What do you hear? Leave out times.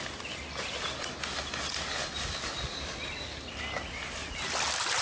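Water rushing along a small ditch-like channel.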